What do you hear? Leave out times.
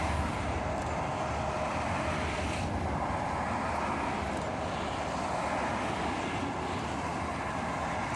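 Motorway traffic of heavy trucks and cars passing below: steady tyre and traffic noise, with the low engine notes of individual lorries coming and going as each one passes.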